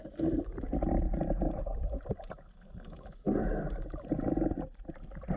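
Muffled, sloshing water noise heard through an action camera's waterproof housing at the sea surface. It comes in three surges, each a second or two long, with short breaks between.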